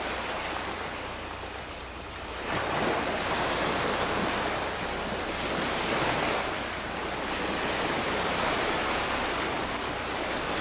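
Ocean surf washing onto a sandy beach, growing louder about two and a half seconds in and then swelling and easing every few seconds.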